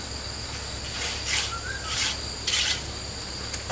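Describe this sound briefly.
Insects chirring in several steady high tones, with scattered short scrapes and taps of a trowel and stones as a stone wall is laid in cement mortar.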